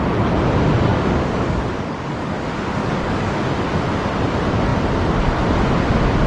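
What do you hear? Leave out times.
Steady rushing noise of wind and distant surf.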